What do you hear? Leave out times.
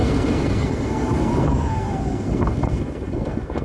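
Wind buffeting the microphone over the rumble of the Seven Dwarfs Mine Train roller coaster train running along its track.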